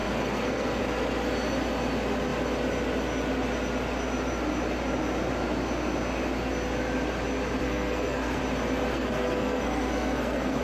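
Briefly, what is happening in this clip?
A steady mechanical drone with a constant low hum and a faint higher tone that wavers slowly up and down in pitch.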